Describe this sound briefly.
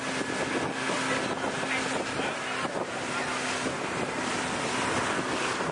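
Outboard-powered motorboat running at speed: a steady engine drone under the rush of wind and water, with wind buffeting the microphone.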